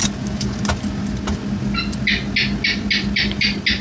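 An animal call: a run of about ten short, evenly spaced high chirps, nearly four a second, starting about two seconds in. A brief rustle comes just after the start, over a faint steady hum.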